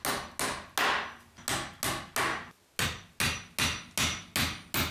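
Hammer repeatedly striking a nail to drive it through a 2x4 pine support beam into the wooden ramp boards below. The strikes come at about three a second, with a short pause about halfway through.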